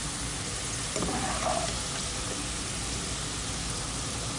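Hot oil sizzling steadily around diced potatoes being fried in a wok, still hot after the burner has been switched off, as they are scooped out with a metal slotted spoon. The spoon knocks once about a second in.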